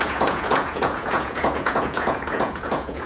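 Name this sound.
applause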